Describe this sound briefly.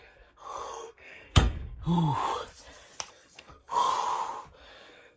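A man gasping and breathing hard in short bursts with small vocal exclamations, the cold shock of snow on skin straight out of a hot sauna.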